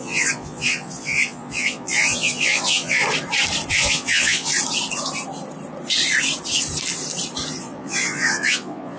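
Hands rubbing and kneading an oiled bare back: quick, irregular swishes of slick skin on skin, thickest in the middle.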